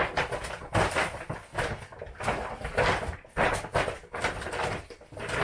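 Plastic shopping bag being handled and folded, rustling and crinkling in quick irregular bursts.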